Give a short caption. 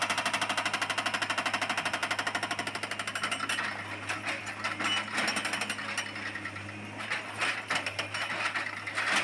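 Hydraulic rock breaker on a Tata Hitachi excavator hammering rock with rapid blows. The hammering comes in long loud runs broken by two quieter spells, over the steady hum of the excavator's diesel engine.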